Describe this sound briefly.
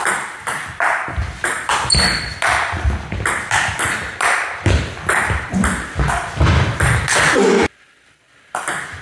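Table tennis rally.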